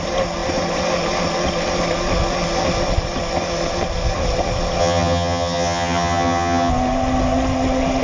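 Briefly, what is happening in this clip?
Radio-controlled model boat's motor heard from on board, a steady drone whose pitch falls and rises as the throttle changes. Water and wind rush past the hull throughout.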